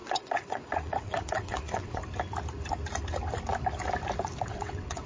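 Baking soda solution sloshing and splashing in a glass jar as a corroded electrical connector is swished around in it to clean its pins: a run of quick, irregular little splashes.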